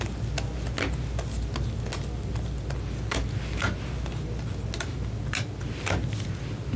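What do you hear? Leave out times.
Stiff chrome baseball cards being flipped off a hand-held stack and laid on piles.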